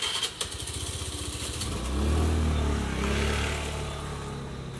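A motor vehicle engine passing by: it grows louder to a peak about two seconds in, then fades away.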